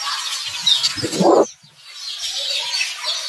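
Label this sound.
birds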